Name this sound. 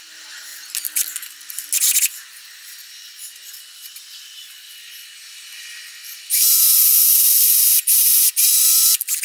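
blowtorch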